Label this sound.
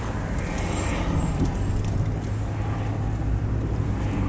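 car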